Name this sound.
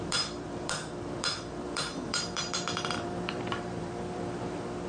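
hammer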